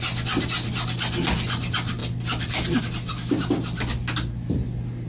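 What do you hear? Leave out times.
Hacksaw cutting 3/4-inch PVC pipe.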